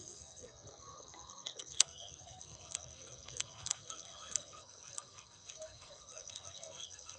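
Insects, likely crickets, trilling steadily in a fast, even, high-pitched pulse. A single sharp click comes about two seconds in, with a few fainter ticks later.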